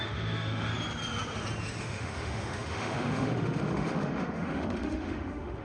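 Fighter jet engines roaring overhead on a formation flypast. A high whine falls in pitch over the first two seconds, then the roar swells about three seconds in as one jet pulls away.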